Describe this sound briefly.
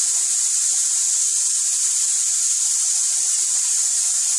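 Airless paint spray gun hissing steadily as it sprays paint onto a wall.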